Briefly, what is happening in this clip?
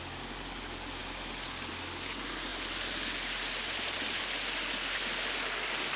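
A forest stream rushing over rocks.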